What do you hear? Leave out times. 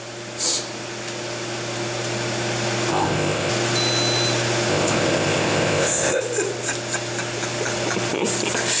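Automatic pancake machine humming steadily while it cooks and carries a pancake out.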